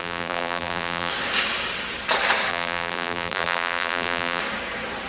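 Ice hockey sticks and puck cracking against each other and the boards: several sharp cracks, each ringing on in the rink's echo, over a steady hiss of arena noise.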